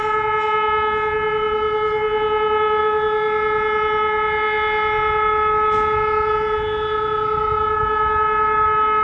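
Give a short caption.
Civil-defence air-raid siren sounding one steady, unbroken tone for a training alert, swelling and fading slightly in loudness.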